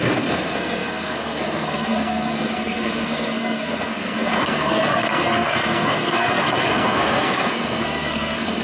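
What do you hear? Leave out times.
Crawler excavator working with its diesel engine running steadily while loads of broken rock are dumped from its bucket into a steel dump-truck body, clattering loudly several times.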